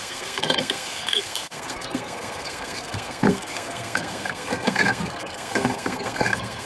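Steel machine parts clicking and clinking as they are handled and fitted by hand, with one louder knock about halfway through.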